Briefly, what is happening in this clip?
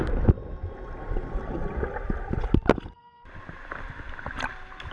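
Muffled churning and bubbling of swimming-pool water heard through an underwater camera, with several sharp clicks and knocks.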